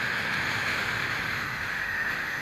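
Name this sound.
quadcopter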